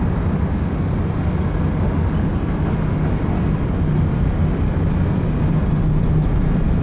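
Arc Aileron v2 electric skateboard's Fusion hub drive pulling away from a standing start: a faint, steady low hum with no loud motor whine, under outdoor background noise.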